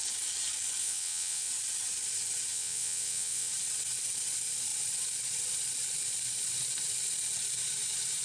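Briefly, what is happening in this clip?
Sliced onions and carrots sizzling steadily as they fry in a stainless saucepan on an induction hob.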